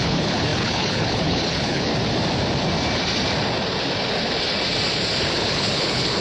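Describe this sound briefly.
Boeing 747 Dreamlifter's four turbofan engines spooling up to takeoff thrust.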